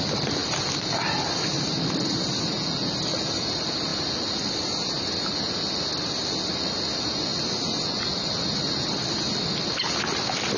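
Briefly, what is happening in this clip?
Steady, high insect chorus.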